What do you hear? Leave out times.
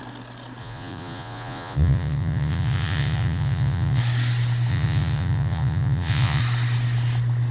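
Metal lathe running with a steady low hum while a small metal nose piece is turned.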